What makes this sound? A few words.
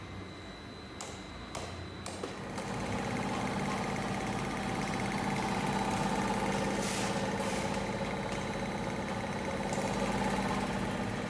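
factory machinery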